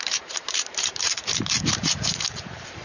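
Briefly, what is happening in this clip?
Plastic salt shaker shaken over raw chicken breasts.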